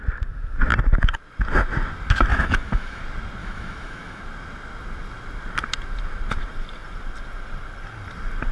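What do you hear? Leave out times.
Ocean surf washing on the beach, a steady rush with a low rumble.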